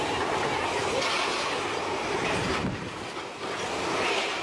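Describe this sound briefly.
Loud, gusting tornado wind blowing hard across the microphone.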